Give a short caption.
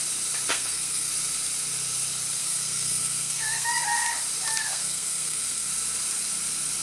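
Wood fire crackling under a cooking pot.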